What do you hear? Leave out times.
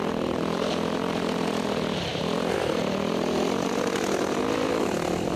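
Motocross dirt bike engine revving up and down as the rider accelerates, shifts and backs off, its pitch rising and falling over and over, heard from a helmet-mounted camera.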